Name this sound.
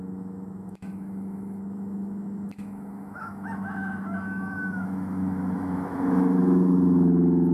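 truck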